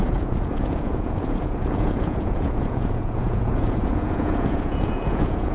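Royal Enfield Himalayan motorcycle riding at highway speed: steady wind noise on the microphone over the engine and the tyres on the wet road.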